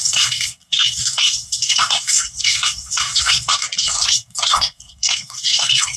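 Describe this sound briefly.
Water poured from a vessel onto a heap of granulated sugar in a pan, splashing and trickling unevenly with short breaks; just enough water to cover the sugar.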